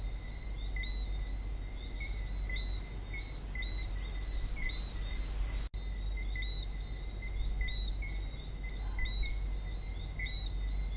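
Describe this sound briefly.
Night chorus of Caribbean frogs: a dense, steady layer of high chirping whistles.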